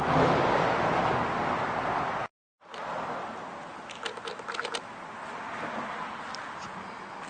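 Road traffic passing, a rush of noise that swells and fades and then cuts off suddenly about a third of the way in. Quieter traffic ambience follows, with a quick run of light clicks around the middle.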